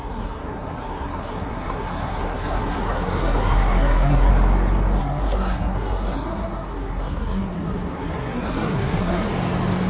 Berlin: Vermessungspunkt Maybachufer / Bürknerstraße - Klangvermessung Kreuzkölln ::: 24.05.2011 ::: 10:33
Berlin, Germany